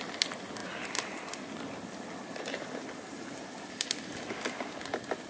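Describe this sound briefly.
Wood campfire crackling, with irregular sharp pops and snaps.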